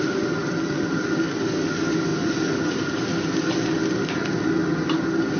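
Commercial gas wok-stove burner running at full flame, a steady loud rumble, under a wok of stock coming to the boil, with a faint steady high tone over it and a few light ticks about four to five seconds in.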